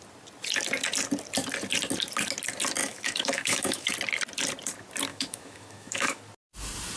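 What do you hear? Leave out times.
Slime being pressed and kneaded by hand, with dense crackling and popping clicks and wet squishing.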